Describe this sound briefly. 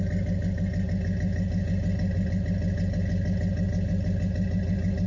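A 350 cubic inch small-block Chevy V8 idling through headers and a Thrush welded dual exhaust, heard close to the tailpipe. It makes a loud, steady, rhythmic rumble with no revving.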